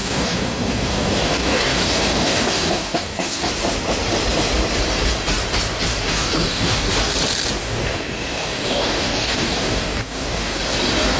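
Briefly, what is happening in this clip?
CSX freight train of boxcars rolling past at close range: a loud, steady rumble with the wheels clacking over rail joints.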